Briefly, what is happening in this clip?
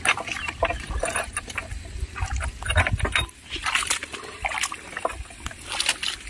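Wet mud squelching and sloshing as boots and hands work in the flooded paddy around a walking tractor's hitch. Scattered clicks and metal knocks come from handling its frame and bolts.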